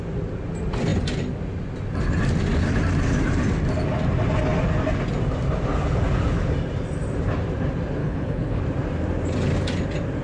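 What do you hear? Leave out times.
Steady running rumble of a moving tram, heard from inside the car, with a few sharp clacks.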